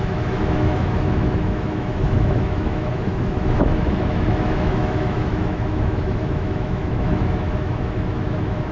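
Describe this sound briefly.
A vehicle ferry's engines running steadily, a deep rumble with a constant multi-toned hum over it, with wind buffeting the microphone on deck.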